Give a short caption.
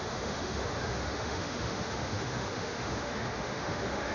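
Model passenger train rolling along its track, a steady rumble of metal wheels and motor with no breaks.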